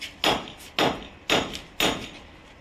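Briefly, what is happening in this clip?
A hammer striking a steel chisel held against a brick wall, chipping at the brick.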